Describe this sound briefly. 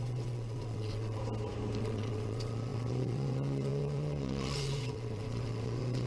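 Boosted rally car engine heard from inside the cabin, running hard at fairly steady revs, its note rising and falling a few times with throttle lifts and gear changes. The car is being driven with some restraint after the engine warning light came on.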